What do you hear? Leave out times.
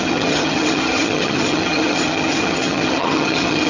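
A forge's burner and blower running with a steady hum.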